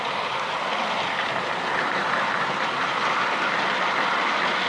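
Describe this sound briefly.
00 gauge model trains running on the layout's track.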